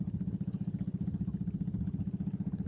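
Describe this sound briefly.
Small engine running steadily at an even speed, with fast, regular pulses.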